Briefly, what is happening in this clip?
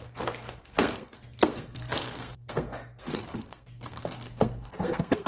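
Plastic food containers, organiser trays and packaged groceries being handled and set down on a wooden table: a quick, continuous run of clacks and thunks mixed with crinkling plastic packaging.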